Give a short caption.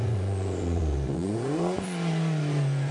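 Vauxhall Corsa D SRi turbocharged petrol engine heard at the tailpipe of a Cobra Sport 3-inch stainless steel turbo-back exhaust with de-cat and resonated centre section.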